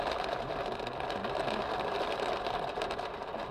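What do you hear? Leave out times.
Hail drumming on a car's windshield and roof, a dense rapid patter of small hits heard from inside the cabin.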